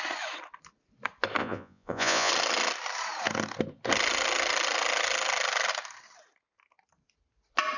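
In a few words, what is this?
impact wrench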